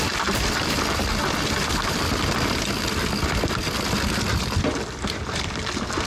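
Mountain bike riding down a dirt forest trail: tyres rolling over dirt, leaves and roots, with a steady low rumble and scattered clicks and rattles from the bike.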